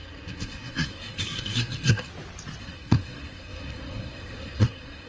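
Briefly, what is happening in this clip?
Scattered light taps and knocks, about eight in all, of a metal spoon and a kitchen knife against mango flesh and a wooden cutting board.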